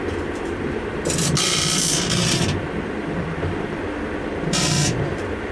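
Electrical arcing inside a running microwave oven: a cluster of crackling spark zaps lasting over a second from about a second in, then a shorter, louder zap about four and a half seconds in, over the steady hum of the microwave's fan.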